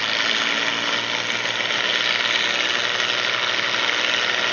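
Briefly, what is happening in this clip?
Farm stock diesel tractor pulling a sled under full load.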